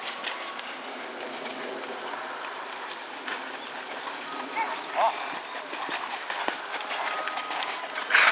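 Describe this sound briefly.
Hoofbeats of a Thoroughbred horse trotting on wet, muddy dirt arena footing, a steady run of soft thuds.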